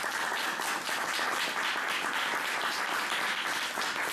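Audience applauding, a dense steady patter of many hands clapping, at the close of a lecture.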